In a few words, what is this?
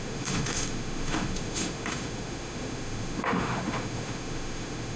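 plastic connector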